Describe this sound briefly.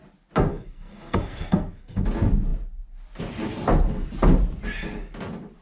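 Pieces of wood being picked up, set down and slid around on a wooden workbench: irregular knocks and scrapes.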